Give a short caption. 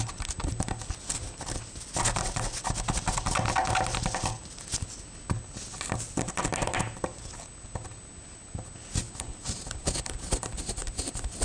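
Cotton swab scrubbing over the solder joints on the copper side of a perfboard, cleaning off flux residue.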